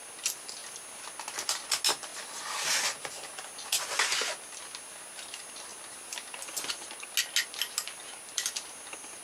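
Hands handling multimeter test probes and the plastic battery holder of a motor kit: scattered small clicks and taps, loudest about one and a half seconds in, with two brief rustles about two and a half and three and a half seconds in.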